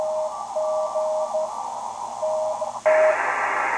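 Drake TR-4CW tube transceiver receiving Morse code on the 40 m CW band through its 500 Hz filter: a steady beeping tone keyed in dots and dashes over band hiss, with a fainter second signal higher up. About three seconds in, the hiss suddenly becomes louder and fuller.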